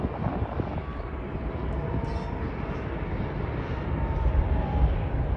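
Steady jet engine noise of airliners running at idle on an airport apron: a low rumble with a faint steady whine above it, swelling slightly near the end.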